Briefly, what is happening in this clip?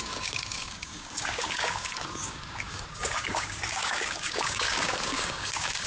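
Stream water splashing and sloshing at the bank as a hooked trout is brought in to a landing net.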